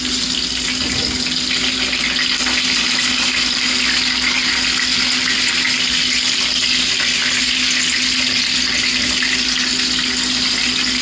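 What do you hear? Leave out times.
Coconut-crusted fish fillets sizzling in shallow oil in a frying pan: a steady hiss, with a low steady hum underneath.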